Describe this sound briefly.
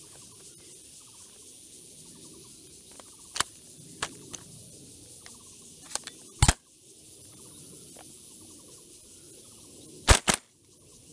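VFC HK416D gas-blowback airsoft rifle fired in single shots.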